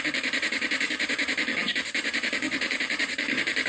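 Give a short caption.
Spirit-box (ghost box) radio sweep played through a small speaker.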